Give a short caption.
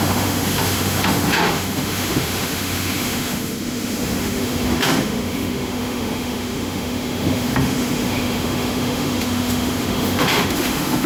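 Caterpillar 320D L hydraulic excavator's diesel engine running steadily under load while the bucket digs through mud, roots and branches.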